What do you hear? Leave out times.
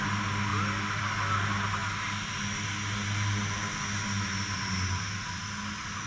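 A C-130J Super Hercules's four Rolls-Royce AE 2100 turboprops running steadily at low power, giving a low propeller hum under a broad turbine hiss.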